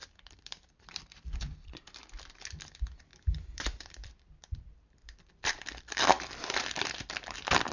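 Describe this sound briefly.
Shiny foil wrapper of a Pokémon trading card booster pack crinkling in the hands and being torn open.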